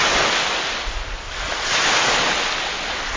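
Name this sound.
lake waves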